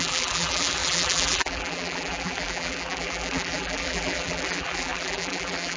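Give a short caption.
Steady sizzling hiss of catfish pieces frying in a wok over a wood fire.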